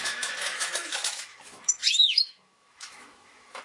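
Caged goldfinches: a burst of fluttering and rustling, then one loud chirp that rises and falls in pitch about two seconds in.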